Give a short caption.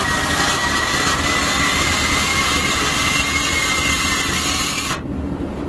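Milwaukee M18 FUEL cordless circular saw cutting through a steel truck frame rail.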